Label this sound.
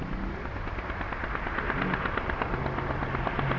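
model aircraft engine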